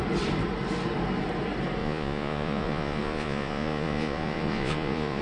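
Steady low background rumble, like machinery or traffic noise, with a few faint clicks; the loudest click comes near the end.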